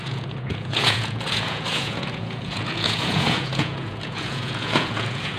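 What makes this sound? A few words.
plastic wrap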